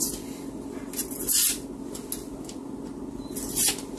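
Paper wrapper being peeled and torn off a cardboard tube of refrigerated biscuit dough: a few short scratchy tearing strokes, the loudest about one and a half seconds in.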